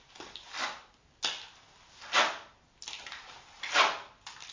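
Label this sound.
trowel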